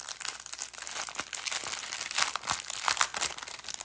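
Plastic packaging crinkling in irregular crackles as small plastic bags of diamond-painting drills are handled, loudest about two to three seconds in.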